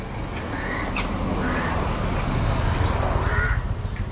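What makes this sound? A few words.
crow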